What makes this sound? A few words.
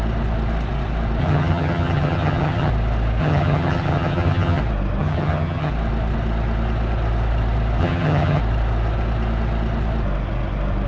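engine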